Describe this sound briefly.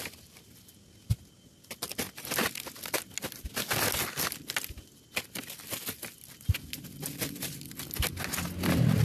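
Irregular crackling and rustling of dry leaves, twigs and soil being pulled at and stepped on, with sharp snaps scattered throughout.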